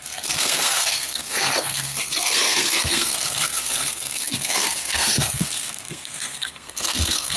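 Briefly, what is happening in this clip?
Tissue wrapping paper crinkling and rustling in bursts as it is handled inside a cardboard shoe box.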